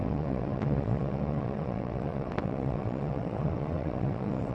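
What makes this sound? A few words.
car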